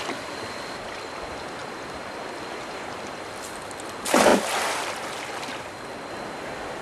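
Steady rush of flowing river water, with one sudden loud splash about four and a half seconds in that dies away over about a second.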